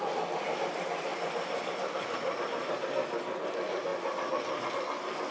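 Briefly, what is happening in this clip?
Electric model trains running on the layout's track: a steady rapid clicking and whirring of wheels on rail and small motors.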